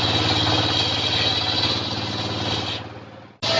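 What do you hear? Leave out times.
Engine-driven circular saw of a mobile sawmill ripping acacia timber into beams, with the engine running steadily underneath.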